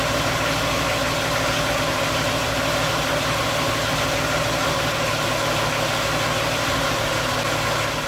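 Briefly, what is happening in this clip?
1996 Ford Mustang engine idling steadily while it warms up after the cooling system has been bled.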